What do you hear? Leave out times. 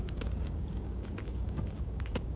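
Blocks of gym chalk being crushed and crumbled: many sharp crackles and crunches over a steady low rumble.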